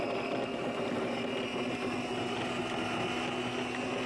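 Chef Wiz kitchen workstation's food processor motor running steadily at full speed, shredding vegetables, with a few sharp ticks from pieces striking the bowl.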